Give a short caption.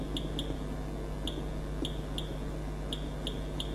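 Short high beeps from the keypad of an ISA CBA 1000 circuit breaker analyzer as its keys are pressed, about ten in irregular groups of two or three, over a low steady hum.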